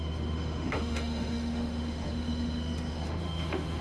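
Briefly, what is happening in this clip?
Rollback tow truck running while its winch lets a wrecked car roll down the tilted bed: a steady engine hum under several high whines.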